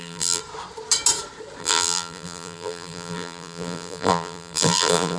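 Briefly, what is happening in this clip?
A utensil stirring vegetables in a stainless steel pot, clinking and scraping against the metal sides in irregular strokes.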